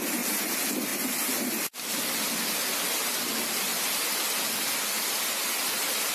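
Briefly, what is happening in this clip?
Heavy rain pouring down in a dense, steady hiss, with water streaming off a roof edge.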